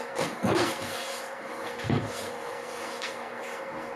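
A few short knocks and thumps of things being handled on a worktop: two close together about half a second in, another about two seconds in.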